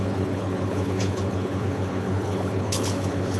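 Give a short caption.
A steady, unchanging machine hum with a low pitched drone, with a few light clicks and taps scattered through it.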